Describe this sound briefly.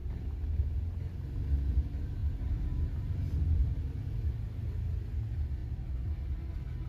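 Jeep Gladiator crawling slowly over a rocky trail, heard from inside the cab: a steady low engine and drivetrain rumble.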